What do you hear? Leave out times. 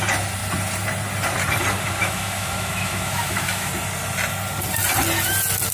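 Tracked hydraulic excavator's diesel engine running steadily as it digs a ditch, with scattered metallic clanks and knocks from the bucket and arm.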